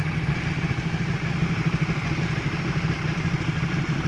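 Motorcycle engine idling steadily, a low even pulsing.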